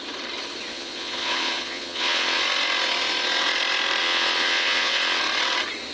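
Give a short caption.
Industrial overlock sewing machine stitching a test seam along a fabric edge: it starts briefly.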